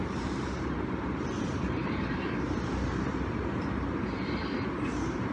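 Steady background noise: a continuous low rumble and hiss with no distinct events, with faint brief hissy swells every second or so.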